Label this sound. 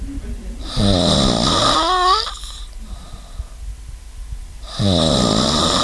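snoring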